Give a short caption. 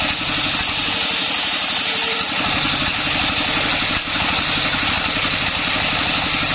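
A stationary single-cylinder diesel engine runs steadily, belt-driving a large circular saw blade as it rips a sengon log lengthwise.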